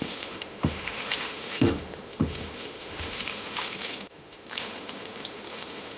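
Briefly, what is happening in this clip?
Cold cappellini being tossed with diced tomatoes, basil and olive-oil dressing in a glass bowl with silicone tongs: wet squishing and slapping of the dressed pasta, with a few sharp knocks of the tongs against the bowl.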